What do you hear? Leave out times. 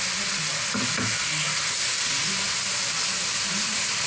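Spinach leaves and stems sizzling in a non-stick frying pan while a silicone spatula stirs them, with a steady hiss and a few short knocks of the spatula against the pan.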